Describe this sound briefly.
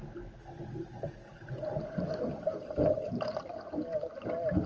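Wind and water noise on a boat's deck.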